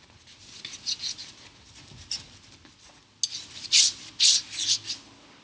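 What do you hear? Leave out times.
Bristles of a large paintbrush scratching across a stretched canvas in quick back-and-forth strokes, blending white paint into a blue background.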